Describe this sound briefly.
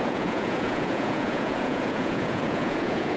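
Creek water rushing, a steady, even rush of flowing water with no breaks.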